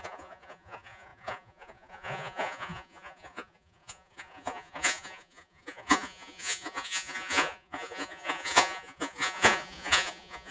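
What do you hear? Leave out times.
Packaging handled and opened by hand: a cardboard snack box crinkles and rustles as it is torn open, with small clicks and crackles for much of the time.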